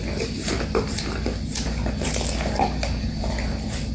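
Dogs licking and chewing ice cream out of small cups: faint, irregular wet smacks and small ticks of tongue and teeth against the cup.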